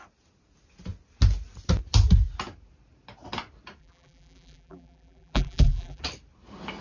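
Wooden toy train track pieces knocking and clacking against each other and the wooden floor as they are fitted together: a cluster of knocks about one and a half seconds in, and another about five and a half seconds in, with a few lighter taps between.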